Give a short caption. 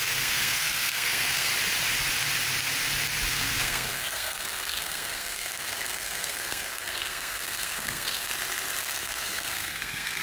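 Food sizzling as it fries in hot oil, a steady hiss that cuts in suddenly and eases a little in the later part, with occasional low knocks.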